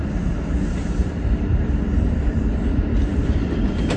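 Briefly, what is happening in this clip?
New York City subway train pulling away over the tracks with a steady low rumble.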